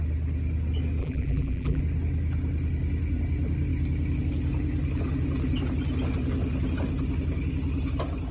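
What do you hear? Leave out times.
An old van's engine running steadily as it drives up a rough gravel driveway, a low even drone, with scattered clicks and rattles from the body and the stones under the tyres.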